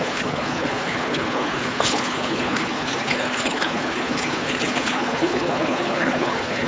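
Steady hubbub of a large crowd gathered outdoors, over a faint steady hum, with a few sharp brief clicks scattered through it.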